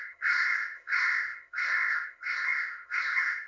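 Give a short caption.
A bird outdoors calling loudly over and over.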